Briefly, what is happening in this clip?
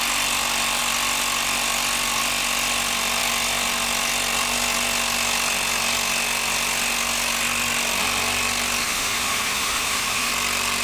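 Hilti 12-volt impact driver hammering continuously under heavy load as it drives a long TimberLok screw down into a wood stump. It makes a steady rattling buzz with no letup.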